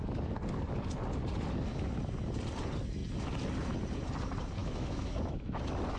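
Wind rushing over the microphone of a body-mounted camera as a mountain bike rolls steadily down a dirt trail, with tyre noise on dirt and leaves and a few light clicks and rattles from the bike.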